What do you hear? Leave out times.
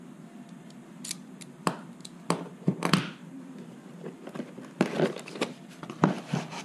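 A small cardboard box being slit open with a utility knife and unpacked: scattered clicks and short scrapes.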